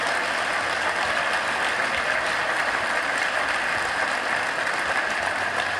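Large audience applauding, dense, steady clapping.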